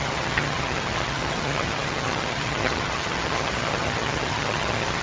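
Steady rushing noise, even and unbroken, with a couple of faint ticks.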